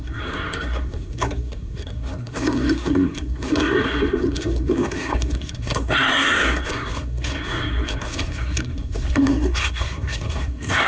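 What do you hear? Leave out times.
Small clicks, scrapes and rustles of a hand working a rubber hose off its fitting on the engine.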